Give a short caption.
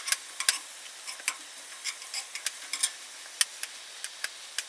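Food sizzling as it fries in oil in a large cast iron skillet, with sharp clicks and scrapes of a metal utensil turning the pieces against the iron.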